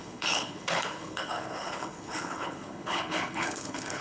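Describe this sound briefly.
Steel spoon scraping and clinking against a small pan while stirring cashews frying in ghee.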